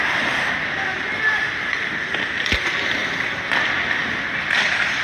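Ice hockey play: skates scraping the ice and a few sharp clacks of stick, puck and boards, the loudest about two and a half seconds in, over a steady rink hum with spectators' chatter.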